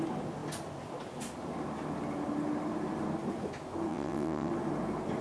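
Interior running sound of a 2006 Isuzu Erga PJ-LV234L1 non-step city bus under way: the diesel engine and drivetrain drone, with a whine whose pitch rises and falls as the bus changes speed, and a few faint rattles.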